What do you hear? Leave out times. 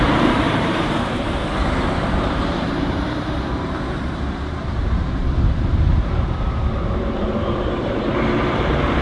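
Heavy semi-trucks driving past one after another, their diesel engines running and tyres on the road, swelling louder as each one goes by.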